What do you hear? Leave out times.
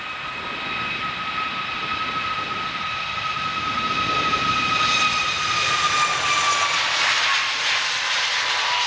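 Boeing 737 MAX 8's CFM LEAP-1B jet engines at takeoff thrust during the takeoff roll: a steady high fan whine over a broad roar. It grows louder as the jet approaches.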